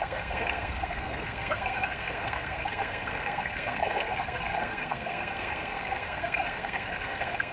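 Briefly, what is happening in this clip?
Steady rushing of river current picked up by an underwater camera, a muffled, even flow with a few faint ticks.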